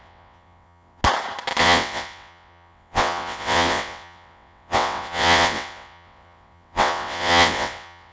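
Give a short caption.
Brothers 'Left in the Dark' 15-shot consumer firework cake firing.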